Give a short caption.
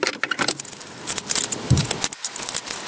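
Irregular metallic taps, clinks and rattles: a hammer and screwdriver working on a rusty steel folding machete, with its loose steel parts knocking on the wooden bench.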